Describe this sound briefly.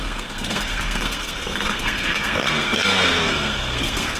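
Enduro motorcycle engine revving up and dropping back in bursts as the bike climbs over loose river rocks, with a few sharp knocks of the wheels striking stones.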